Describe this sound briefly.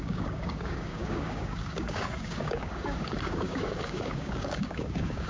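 Water lapping and sloshing against the hull of a small boat drifting on calm sea, with wind buffeting the microphone.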